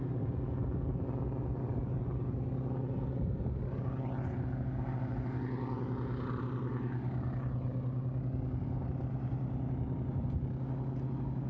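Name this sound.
aircraft engine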